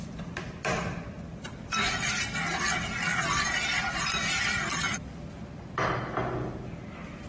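Metal spoon clinking on a saucepan, then stirring soy sauce into the broth for about three seconds, followed by two more clinks near the end.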